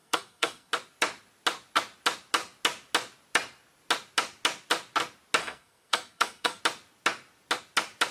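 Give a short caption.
Hammer nailing split-bamboo roofing in place.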